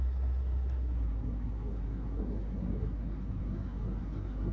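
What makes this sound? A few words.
vehicle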